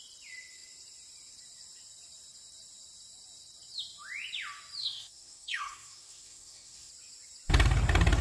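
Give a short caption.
Outdoor ambience.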